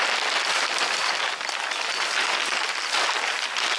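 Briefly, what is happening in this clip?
Large black 150-micron silage tarp being dragged and folded over.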